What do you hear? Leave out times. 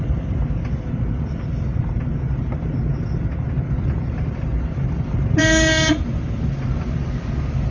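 Car driving on a narrow road, heard from inside the cabin: a steady low engine and tyre rumble.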